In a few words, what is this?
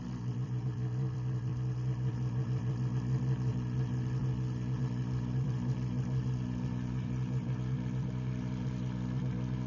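car engine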